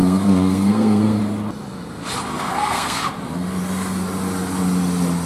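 Seat Ibiza rally cars at speed. The first car's engine revs rising until it breaks off sharply about one and a half seconds in. A short hiss of noise follows, then a second car's engine comes in at steady high revs as it passes.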